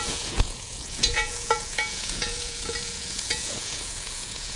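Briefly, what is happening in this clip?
Chopped onions and garlic sizzling in hot oil in a cast-iron Dutch oven while being stirred. A metal utensil scrapes and knocks against the pot about a dozen times, each knock ringing briefly.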